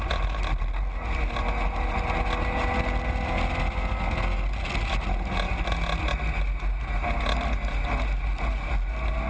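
Onboard sound of a Caterham 7 race car at speed: heavy wind buffeting on the microphone over the engine, whose faint note rises slowly and then drops away about four and a half seconds in. The sound cuts off abruptly near the end.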